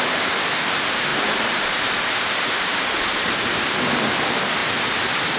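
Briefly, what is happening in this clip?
Heavy rain pouring steadily onto trees and ground, an even hiss, with a few low rumbles of thunder rising and fading at times.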